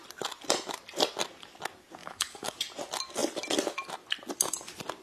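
A person eating rice porridge close to the microphone, slurping it from the bowl's rim while pushing it in with chopsticks. Chewing runs throughout, with many short crunches and wet mouth clicks.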